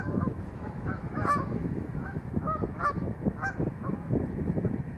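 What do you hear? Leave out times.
A flock of geese honking on the river: many short calls from several birds, one after another, over a steady low rumble.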